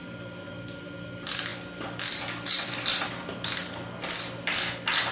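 Ratchet wrench clicking in short quick strokes, about three a second, starting nearly one and a half seconds in, as the pinch bolts on a motorcycle's lower triple tree are loosened.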